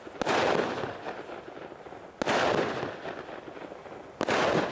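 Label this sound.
fireworks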